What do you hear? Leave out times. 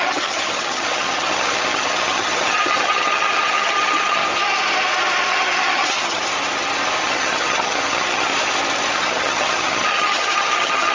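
Krpan hydraulic log splitter running under power.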